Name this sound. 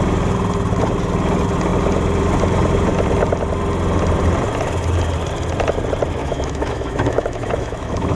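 golf cart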